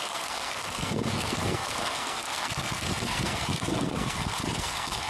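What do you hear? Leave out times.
Small shallow creek flowing: a steady rushing babble of water.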